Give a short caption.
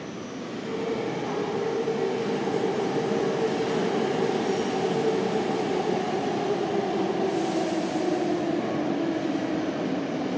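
Hankyu electric train running alongside the platform and slowing, its motor whine falling steadily in pitch over a rumble of wheels on rail.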